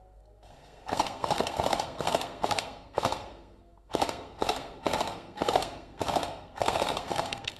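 Gel blaster firing about a dozen short bursts of rapid full-auto shots, starting about a second in, with a brief pause midway.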